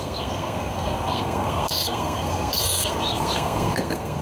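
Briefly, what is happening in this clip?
Two short hisses of an aerosol can of carburetor cleaner, sprayed through its straw into a carburetor to loosen a stuck jet. A few light metal tool clicks come before them, and a steady low hum runs underneath.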